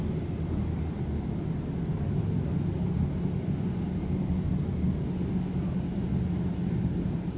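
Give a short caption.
Cabin noise inside a moving city bus.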